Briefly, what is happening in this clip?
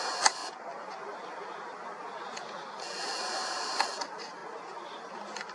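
The built-in lens motors of a Nikon Coolpix P1000 superzoom camera whir in three short spells as the lens zooms in and the autofocus hunts, catching the near branch instead of the moon. Two sharp clicks come with the first two spells.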